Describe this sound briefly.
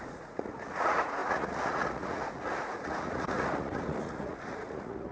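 Rushing noise of skiing downhill: wind buffeting a helmet-mounted camera's microphone and skis sliding and scraping over packed, tracked snow, surging on the turns.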